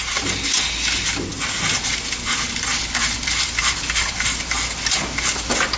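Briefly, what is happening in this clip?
Scattered small clicks, taps and rustles of hands unscrewing a plastic oil dipstick from a side-by-side's engine case and pulling it out, with a rag handled around the fill hole.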